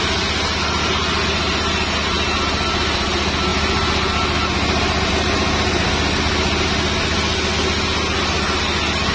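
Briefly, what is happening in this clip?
Band sawmill running with a steady low hum and whir as its blade rips a sengon wood board lengthwise into battens.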